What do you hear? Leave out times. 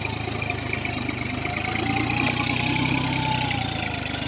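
New Holland 4710 tractor's diesel engine running steadily under load while it pulls a mouldboard plough through soil.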